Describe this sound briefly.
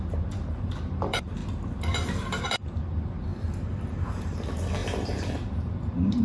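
Close-up eating sounds: broth being spooned and slurped and food chewed, in several short bursts.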